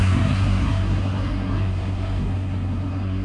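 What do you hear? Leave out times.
ATV engine running steadily while the quad pushes a front snowplow through snow.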